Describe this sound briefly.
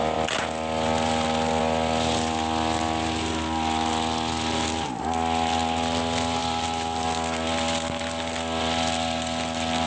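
Backpack brush cutter's small petrol engine running steadily at high speed while its line head cuts long grass and weeds.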